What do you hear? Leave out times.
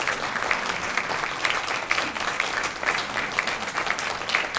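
Audience applauding: many people clapping their hands at once, steady and dense.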